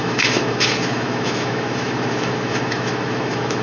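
A deck of tarot cards being shuffled by hand: three sharp card snaps in the first second, then quieter shuffling.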